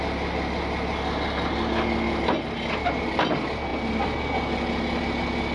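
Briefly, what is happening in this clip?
Heavy tow truck's engine idling steadily.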